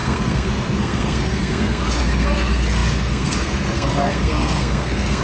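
Shopping cart wheels rolling over a concrete warehouse floor, a steady low rumble, under the hubbub of a busy store with faint, indistinct voices.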